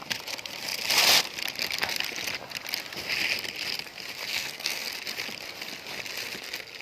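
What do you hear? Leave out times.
Dry grass and weed stems rustling and crackling as someone pushes through them on foot.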